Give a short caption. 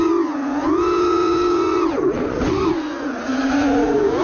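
Brushless motors and propellers of a five-inch FPV freestyle quadcopter on a 4S battery, heard close from the camera on the quad. The whine rises and falls as the throttle is punched and chopped.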